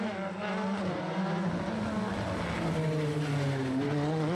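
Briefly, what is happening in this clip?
Hyundai i20 rally car's turbocharged four-cylinder engine running hard through the stage. The note holds steady.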